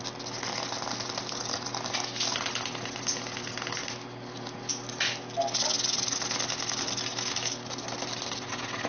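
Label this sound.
sandpaper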